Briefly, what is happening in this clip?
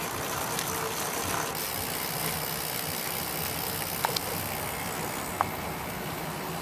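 Steady rumble of tyre and wind noise from a recumbent trike rolling along a tarmac road, with a few faint sharp clicks.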